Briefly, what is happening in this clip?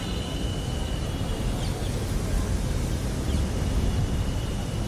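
Steady city traffic rumble with vehicle horns honking.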